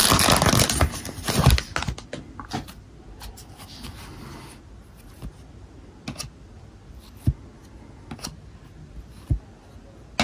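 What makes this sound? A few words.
card pack wrapper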